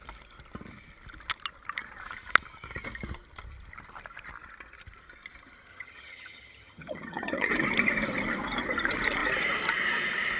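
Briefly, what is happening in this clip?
Scuba diver's regulator underwater.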